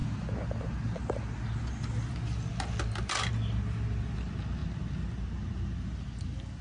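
Water beads being scooped by hand in a bowl of water and pushed into a small plastic bottle: small wet clicks, and a short rattle a little over two and a half seconds in. A steady low rumble runs underneath.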